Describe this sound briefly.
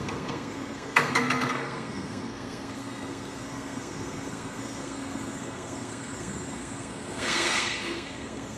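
Automatic beeswax comb foundation machine running with a steady hum.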